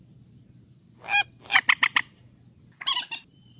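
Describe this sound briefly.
Common moorhen calling: loud, harsh call notes in quick runs of several, repeated again and again with short gaps. A faint low hum runs underneath.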